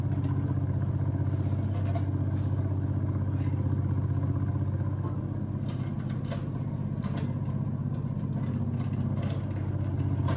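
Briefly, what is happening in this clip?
Kubota KX91-3 mini excavator's small diesel engine running steadily under load as it digs, with scattered sharp clanks from the arm and bucket working the soil.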